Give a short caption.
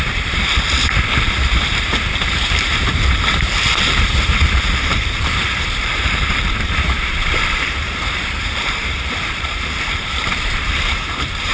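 Wind rumbling on the microphone over a steady hiss of water along a sailboat's hull as it sails.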